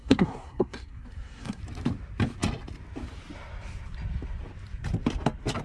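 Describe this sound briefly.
Irregular knocks and taps on a small boat's planked deck as fish and gear are handled, over a steady low rumble.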